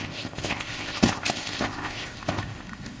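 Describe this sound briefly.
Lake water sloshing and splashing as a carp sling holding a big common carp is carried to the bank and lowered into the shallows, with irregular rustles and handling noises from the sling.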